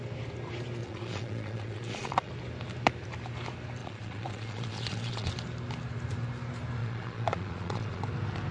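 German Shepherd puppy chewing and crunching a whole raw fish, with a few sharp cracks every couple of seconds over a steady low hum.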